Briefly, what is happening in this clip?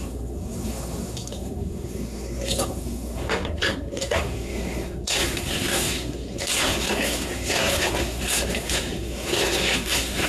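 A stick stirring and scraping wet cement mix in a plastic cup.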